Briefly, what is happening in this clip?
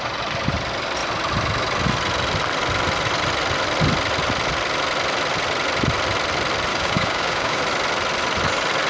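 2015 Audi A3's 1.4-litre turbocharged TFSI four-cylinder petrol engine idling steadily with the bonnet open.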